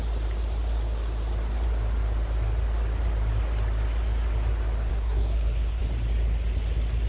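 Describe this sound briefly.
Motorboat under way: a steady low rumble of motor and wind.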